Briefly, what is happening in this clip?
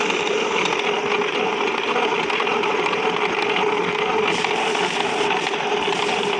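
Milling machine running steadily, its disc-shaped form cutter milling the thread of a steel worm shaft.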